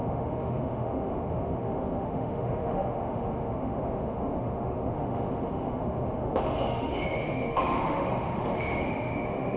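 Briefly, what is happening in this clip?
Badminton rally on an indoor court.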